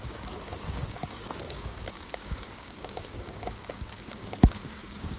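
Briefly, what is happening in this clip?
Bicycle being ridden through snow: a steady low rumble with irregular knocks and rattles. One sharp click late on is the loudest sound.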